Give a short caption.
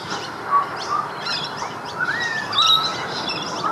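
Several wild birds calling over one another in a park: quick high chirps mixed with a repeated short rising note.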